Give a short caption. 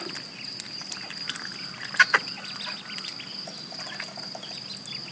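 Call ducklings peeping.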